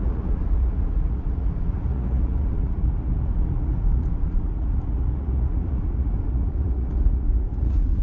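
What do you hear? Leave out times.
Steady low rumble of a car driving along a road: engine and tyre noise.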